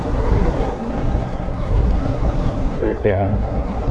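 Riding a motorcycle at speed: steady rush of wind noise on the rider's microphone over a low rumble of engine and road.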